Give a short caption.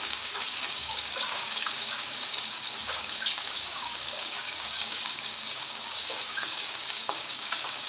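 Fish steaks shallow-frying in hot oil in a pan: a steady sizzling hiss with small scattered pops and crackles.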